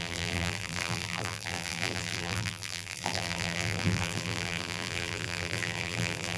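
Tap water running into a stainless steel sink that is part full, with hands splashing and rubbing pieces of goat meat as they wash them.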